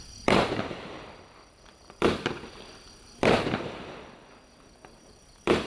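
A 40-shot Brocade Barrage fireworks cake firing. Four sharp bangs come at irregular gaps of one to two seconds, each trailing off over about a second, and another starts at the very end.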